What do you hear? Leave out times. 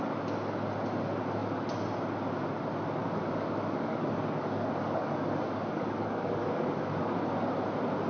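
Steady, fairly loud room noise with no speech, a constant rushing hum.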